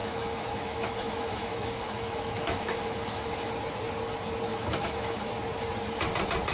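Plastic spatula tapping and scraping against a nonstick frying pan as a raw ground-pork and vegetable mixture is stirred. There are a few sharp clicks about two and a half seconds in and a quick cluster near the end, over a steady background hum.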